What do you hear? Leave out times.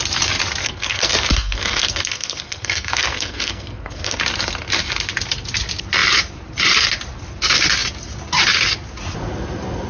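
Plastic spaghetti packet being torn open and crinkled in the hand.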